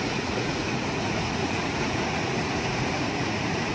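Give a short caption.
Panimur Falls on the Kopili River: water pouring over sandstone ledges and cascades with a steady rushing.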